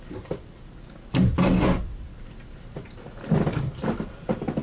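Several dull knocks and bumps of objects being handled and set down on a tabletop, in two short clusters about a second and a half and three and a half seconds in.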